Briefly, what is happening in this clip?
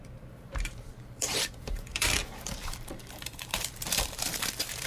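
Plastic shrink-wrap crinkling and tearing as it is worked off a sealed trading-card box, in irregular crackles with a few sharp louder snaps.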